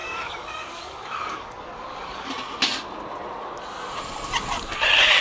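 A crowded flock of chickens clucking and calling in a poultry shed, with a sharp knock about two and a half seconds in and a loud burst of wing-flapping near the end as hens scatter.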